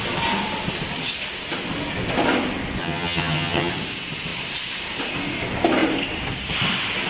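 Automatic rotary premade-pouch filling and sealing machine running: a steady mechanical hiss and rattle, broken by several short knocks and hisses every second or two as the stations cycle.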